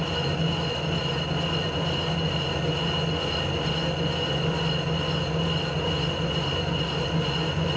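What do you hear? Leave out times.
Harrison 12-inch swing lathe running steadily, spinning a cast steam-locomotive cylinder block while a boring bar takes a light cut through the bore.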